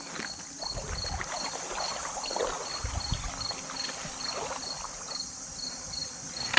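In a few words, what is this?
insects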